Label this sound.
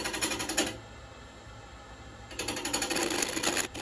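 wood lathe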